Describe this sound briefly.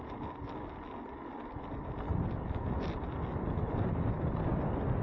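Wind buffeting the microphone of a handlebar-mounted camera on a moving bicycle, with road rumble from the ride and a few sharp clicks or knocks, as from bumps, scattered through it.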